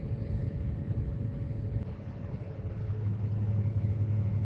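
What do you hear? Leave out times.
Steady low drone of harvest machinery running.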